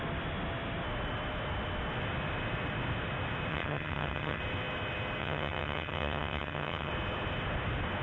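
A 64 mm electric ducted fan model jet in flight, heard from its wing in the airstream: a loud steady rush of fan and wind noise with a thin steady whine running over it.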